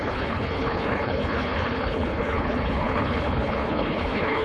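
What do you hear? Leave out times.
Jet engines of a Boeing 747 airliner heard at a distance.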